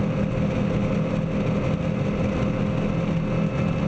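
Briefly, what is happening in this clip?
35-foot Lightning powerboat running at speed, its engines holding one steady drone over the rush of its churning wake.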